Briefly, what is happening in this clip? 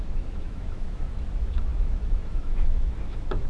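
Paddles of a two-person outrigger canoe dipping and pulling through calm water in a steady rhythm, over a constant low rumble of wind on the microphone.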